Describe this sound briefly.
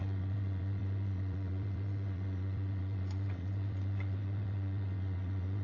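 A steady low electrical hum runs throughout without change.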